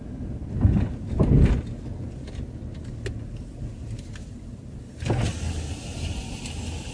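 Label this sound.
power window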